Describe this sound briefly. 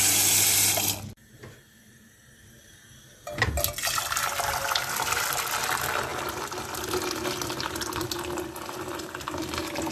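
Tap water running into a plastic bowl of frozen broad beans as they are rinsed.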